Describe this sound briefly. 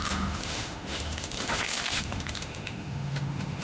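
Clear plastic bag crinkling and crackling in the hands as it is handled, in irregular bursts.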